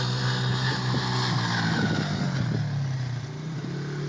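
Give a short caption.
Polaris Sawtooth ATV's single-cylinder engine revving up and down as it rides around, its pitch rising and falling.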